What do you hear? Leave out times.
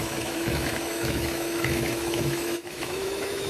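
Scarlett electric hand mixer running steadily, its beaters whisking egg yolks and trickled-in oil into mayonnaise in a plastic bowl, the motor's hum rising slightly in pitch.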